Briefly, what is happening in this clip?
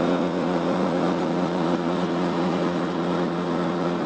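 Motorcycle engine running steadily at an even pitch while riding.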